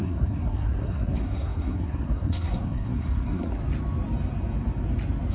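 Light metallic clinks of steel bolts, nuts and washers being handled, with a brighter cluster of clinks about two and a half seconds in, over a steady low rumble of background noise.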